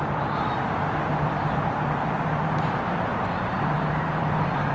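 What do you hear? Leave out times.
Steady distant traffic noise: a continuous hum and rush with no distinct events standing out.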